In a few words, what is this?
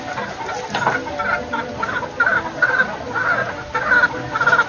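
fowl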